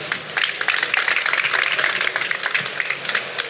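Audience applauding: many hands clapping in a dense patter that swells about half a second in and thins out near the end.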